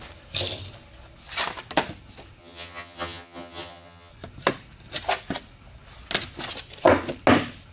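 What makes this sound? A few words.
wood handling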